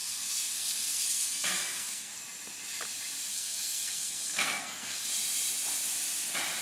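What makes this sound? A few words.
steam locomotive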